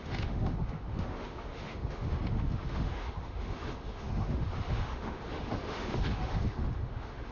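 Strong wind buffeting the microphone, with choppy seawater slapping and splashing against the hull of a moving kayak.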